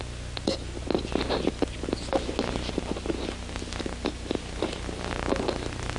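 Room tone: a steady low hum with a scatter of short knocks and clicks, the sharpest about a second in, around two and a half seconds in, and again near five and a half seconds.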